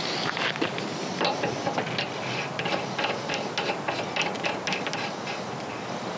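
Brass fitting of an LPG cooker hose being screwed by hand onto a metal gas bottle adapter: irregular small metallic clicks and scrapes from the threads, thinning out near the end.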